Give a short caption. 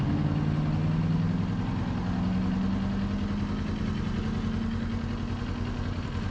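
Kawasaki 400 naked bike's parallel-twin engine accelerating.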